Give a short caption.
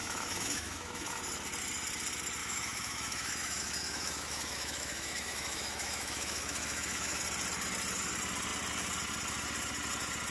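Small single-cylinder gas engine of a golf cart conversion, driving a belt torque converter, running steadily after a choked start.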